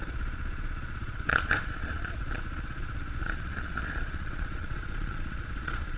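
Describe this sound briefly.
Enduro dirt bike engine running at low speed, heard from on board.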